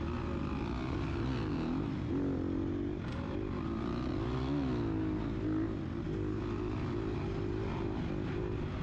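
A 2022 Gas Gas EX250F dirt bike's single-cylinder four-stroke engine running hard under race riding, its revs rising and falling again and again as the throttle is worked.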